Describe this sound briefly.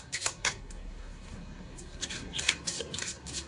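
A tarot deck being shuffled by hand.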